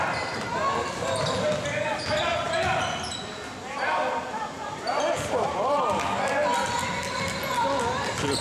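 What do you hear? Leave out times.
A basketball being dribbled on a hardwood gym floor during play, with indistinct voices of players and spectators throughout.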